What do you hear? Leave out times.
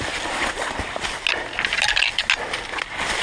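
Footsteps crunching through dry fallen leaves and twigs, with branches brushing and snapping against clothing, in irregular crackles and scrapes.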